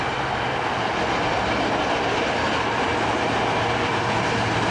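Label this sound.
diesel locomotive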